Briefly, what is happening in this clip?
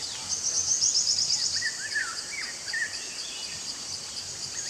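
Forest ambience: a steady pulsing chorus of insects.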